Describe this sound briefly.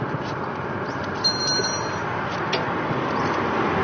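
Motor vehicles passing on a road.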